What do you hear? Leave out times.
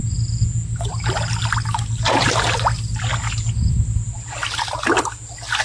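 Hands groping through shallow muddy water, making irregular small splashes, sloshes and trickles, several louder ones scattered through.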